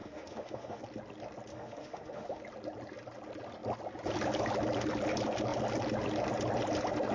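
Hot pot broth boiling in a divided metal pot, a steady bubbling that grows louder about three and a half seconds in and cuts off suddenly near the end.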